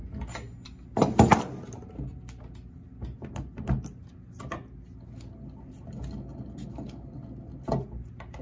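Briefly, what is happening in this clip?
Scattered metallic clicks, clinks and knocks of hand tools and caster hardware being handled and set down on a wooden table while a wheel lock is fitted to a caster, its axle turned with a wrench. The knocks come singly and irregularly, a few of them loud.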